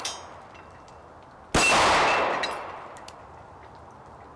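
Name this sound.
pistol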